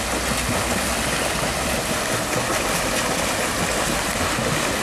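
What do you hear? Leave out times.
Pool water splashing and churning as children kick across a swimming pool with kickboards.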